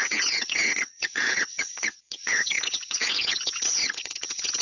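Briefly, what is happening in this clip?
Swiftlet call recording of the kind played to lure swiftlets into a nesting house: a lure call mixed with a roosting call. Dense, rapid twittering chirps and clicks run throughout.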